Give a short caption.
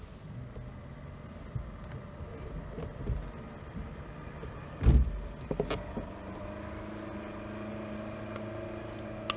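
A kayak's electric motor whines steadily as it drives the boat.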